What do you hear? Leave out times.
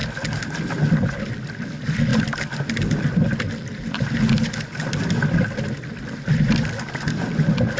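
Rowing double scull under way.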